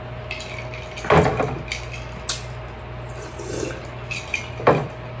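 A person drinking iced lemon water from a glass jar at a close microphone: two loud gulping swallows, about a second in and near the end, with small clinks of ice against the glass.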